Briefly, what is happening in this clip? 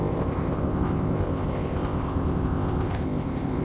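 Yamaha YFZ450R quad's single-cylinder four-stroke engine running under way, its pitch climbing and dropping over and over as the rider accelerates, shifts and eases off.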